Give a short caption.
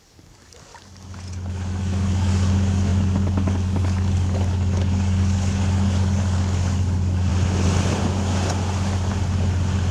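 Wind and sea noise aboard a wooden sailing lugger under way.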